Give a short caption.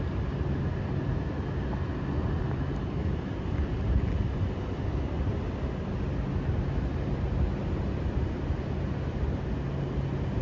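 Trenitalia Rock double-deck electric train standing at the platform, its onboard equipment running with a steady low hum over a constant rumble.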